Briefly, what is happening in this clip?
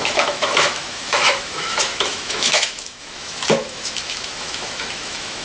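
Hard plastic KFO leg braces and their straps being handled and fitted on the legs: irregular clicks, knocks and short rustles.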